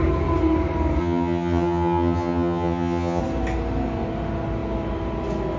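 Tobu 9000 series electric train with armature chopper control, heard from inside the motor car as it slows: its motor whine falls steadily in pitch over a steady low hum and steady higher tones, with a few light clicks.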